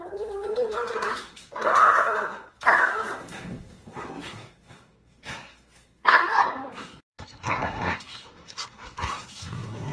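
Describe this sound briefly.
Dogs vocalizing: short sharp barks mixed with drawn-out whines that bend up and down in pitch.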